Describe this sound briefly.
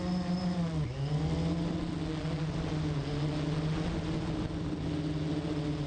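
Quadcopter's electric motors and propellers buzzing steadily from on board.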